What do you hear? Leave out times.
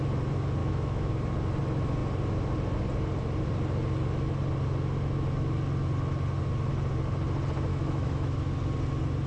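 Helicopter in flight: a loud, steady drone of rotors and engine with a constant low hum.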